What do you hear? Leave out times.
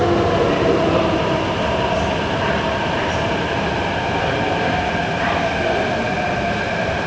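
MTR C-Train metro train approaching through the tunnel toward the platform: a steady rumble with whining tones that slide in pitch.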